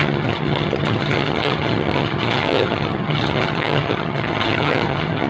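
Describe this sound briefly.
Plastic packaging being handled and unwrapped, crinkling and rustling.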